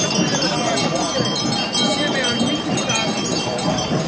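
Bells on the draught horses' harness ringing continuously as the team walks, over the voices of the crowd.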